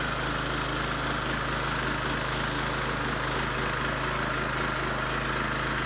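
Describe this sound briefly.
Harbor Freight Predator 173cc OHV vertical-shaft gas engine running steadily at full throttle, its throttle clipped open, on a hydraulic log splitter.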